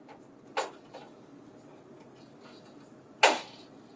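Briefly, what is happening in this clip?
A hand screwdriver driving a screw into a sheet-metal bracket: a few faint ticks.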